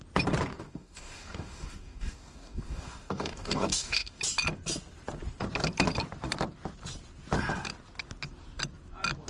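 Steel pipe wrenches being handled and fitted onto a gas riser's metal fitting: irregular clinks and knocks of metal on metal, some with a short ring.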